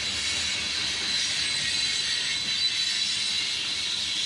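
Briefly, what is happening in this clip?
Freight train of covered hopper cars rolling past.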